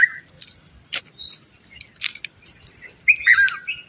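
Wild birds chirping in short calls: one right at the start, a higher one about one and a half seconds in, and a two-part call near the end, with a few light clicks in between.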